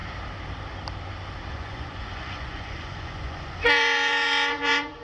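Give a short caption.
WDP-4D diesel locomotive's EMD two-stroke engine running with a low, steady rumble as it approaches hauling a passenger train.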